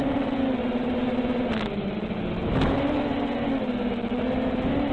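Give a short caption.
Onboard sound of a 7-inch FPV quadcopter's 2508 1750 kV brushless motors and propellers: a steady buzzing whine whose pitch dips and rises with the throttle.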